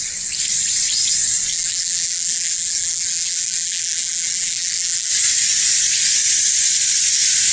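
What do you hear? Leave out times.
Water fizzing in a glass, as from an effervescent tablet dissolving: fine crackling pops over a high hiss that grows steadily louder.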